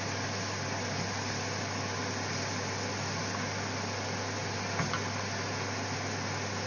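Chickpeas and potatoes being stirred in a frying pan with a wooden spatula, over a steady hum and hiss; two light clicks about five seconds in.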